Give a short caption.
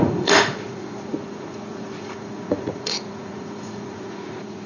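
Small magnets snapping into place with sharp clicks while being fitted, two at a time, into holes in a brass disc.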